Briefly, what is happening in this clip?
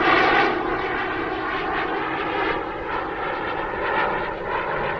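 Jet Central Mammoth turbine (48 lb thrust) of an Xtreme A.R.F. Vixen model jet in flight, making a pass.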